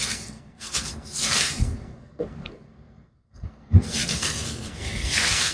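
White plastic bag rustling and crinkling as it is handled and wrapped around a bundle of items, in several bursts with a brief near-silent pause around the middle.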